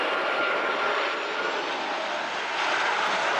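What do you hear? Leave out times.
Boeing 737 airliner on final approach passing low overhead.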